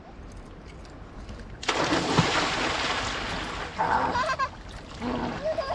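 Water splashing loudly. It starts suddenly about two seconds in and goes on for about two seconds.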